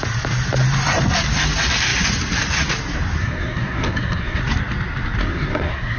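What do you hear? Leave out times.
Fried eggs sizzling in a non-stick frying pan, with scrapes and taps of a wooden spatula as the eggs are lifted out onto a plate.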